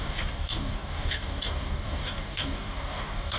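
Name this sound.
hand tool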